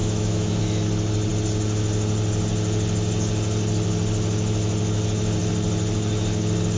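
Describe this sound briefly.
Gyrocopter engine and propeller droning steadily in cruising flight, heard from inside the cockpit, with an even hiss above the drone and no change in pitch.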